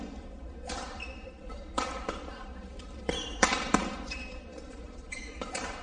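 Badminton rally: sharp racket strikes on the shuttlecock about once a second, the loudest two close together a little past the middle, with short high squeaks of court shoes on the floor between them.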